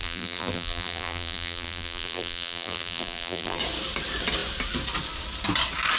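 A steady crackling hiss with scattered light clicks, and a louder scraping burst near the end, as a corrugated asbestos-cement roof sheet is carried, laid on dirt ground and shifted into place.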